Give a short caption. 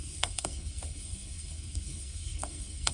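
Food sizzling in a hot pan.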